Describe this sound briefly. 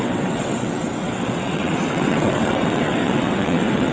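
Sea surf breaking and washing over a rocky shore: a loud, steady rush that swells and eases as the waves come in.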